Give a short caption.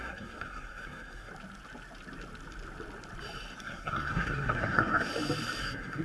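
Underwater sound through a GoPro's waterproof housing.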